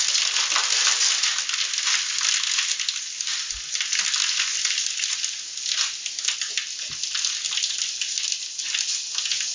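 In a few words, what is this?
rain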